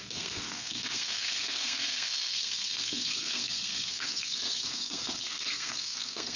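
Potato and carrot chunks frying in oil in a wok: a steady sizzle, with the spatula scraping and knocking against the pan as they are stirred.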